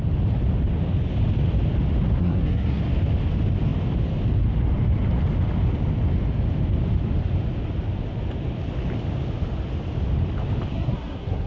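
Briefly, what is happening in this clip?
Wind buffeting the microphone over the steady wash of shallow sea water.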